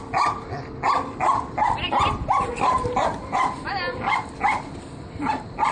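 A dog barking in play, a rapid run of short barks about three a second, with a brief wavering yelp about three and a half seconds in.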